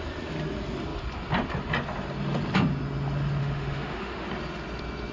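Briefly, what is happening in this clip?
Doosan 140W wheeled excavator running steadily as it swings and lowers its bucket.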